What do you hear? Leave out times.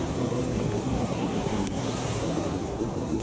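Ocean surf washing on the beach, with wind buffeting the microphone in a steady low rumble.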